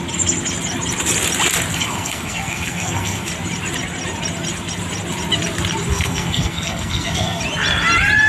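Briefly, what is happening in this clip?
Wild birds calling and chirping around open water.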